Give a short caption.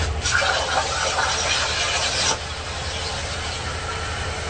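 Jasic Cut 45 plasma cutter on a CNC table cutting sheet metal.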